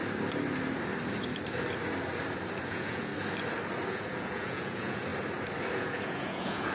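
Steady background noise with no distinct event, with a few faint clicks.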